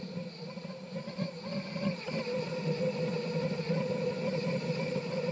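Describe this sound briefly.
3D-printed plastic ThermoJet pulsejet on propane.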